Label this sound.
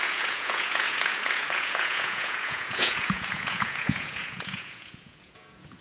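applause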